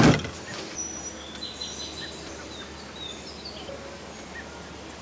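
A single dull thump about a third of half a second in, as a ball of bannock dough is slapped down against the wooden cutting board on the table. Afterwards faint, short bird chirps.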